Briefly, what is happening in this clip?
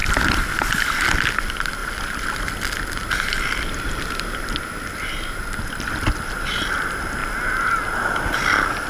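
Ocean water sloshing and splashing around a camera held at the surface in the surf.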